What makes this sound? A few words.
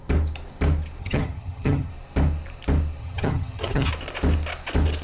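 espresso machine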